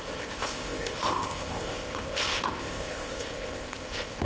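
Tennis ball being hit back and forth in a baseline rally: sharp racket-on-ball knocks about a second apart, with a quick cluster of knocks near the end, over a low steady background.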